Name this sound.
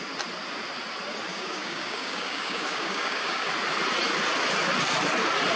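noise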